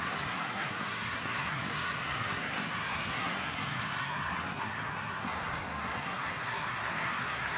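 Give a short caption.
Distant motorway traffic: a steady rushing of many vehicles carried across open country.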